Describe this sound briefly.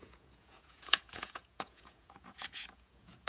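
Close-up handling of toys and packaging: long stretches of crinkling and scratching with scattered sharp clicks and taps.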